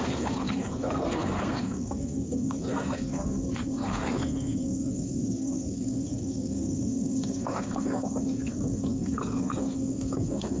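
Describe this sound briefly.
Kayak paddle strokes: soft splashes, drips and small knocks at irregular intervals, over a steady high drone of insects and a faint steady low hum.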